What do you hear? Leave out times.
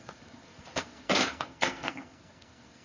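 Sharp knocks of a hand tool striking material.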